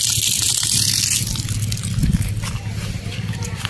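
Irrigation water hissing for about the first second and a half, then stopping abruptly; after that only faint crunches and clicks over a low steady hum.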